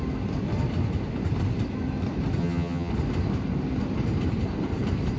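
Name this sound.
train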